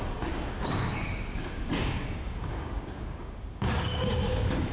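A basketball thudding on a hardwood gym floor, with sneakers squeaking during play and a louder burst of activity near the end. The sounds echo in the large gym.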